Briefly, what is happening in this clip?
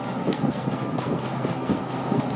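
Engine and road noise inside a car driving slowly: a steady low hum under tyre rumble, with irregular knocks and rattles throughout.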